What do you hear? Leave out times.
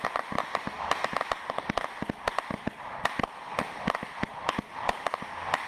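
Fireworks going off in rapid succession.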